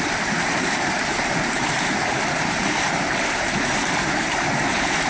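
Steady rush of water: an even, continuous hiss without distinct splashes or knocks.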